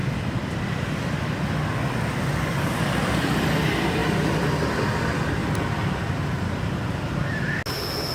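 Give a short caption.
Steady street traffic noise, a continuous low rumble of passing vehicles.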